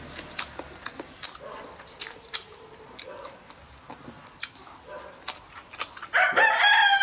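Soft clicks of chopsticks and eating, then a rooster crows once, a loud held call of about two seconds that drops at the end, starting a little over five and a half seconds in.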